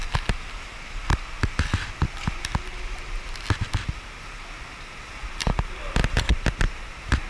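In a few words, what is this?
crawling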